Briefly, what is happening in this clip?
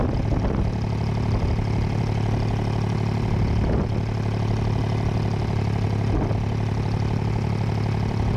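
A fishing boat's engine running steadily at an even speed, a constant deep hum with a mechanical drone over it, and a few faint knocks.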